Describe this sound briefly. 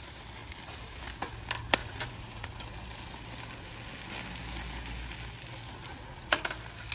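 Milkfish sizzling on a charcoal grill, with a steady hiss and scattered sharp crackles and pops. Its fat drips onto the hot coals and flares up, scorching the fish.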